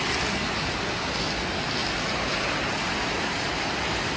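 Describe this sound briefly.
Automated tunnel car wash running, with large cloth brushes spinning against a pickup truck.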